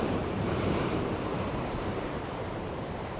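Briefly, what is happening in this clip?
Sea waves breaking and washing over shoreline rocks, with wind buffeting the microphone. The surf swells louder a few times.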